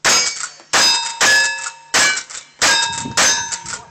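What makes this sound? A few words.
rifle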